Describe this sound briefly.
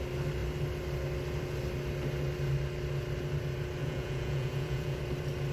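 Engine running at a steady, unchanging pitch: a continuous low hum with a faint hiss above it.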